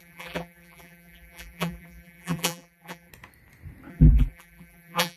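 Metal zipper-pull rings clicking and rattling against a suitcase's built-in TSA combination lock as they are pushed into its slots and latched: several sharp clicks spread out, with one duller knock about three-quarters of the way through.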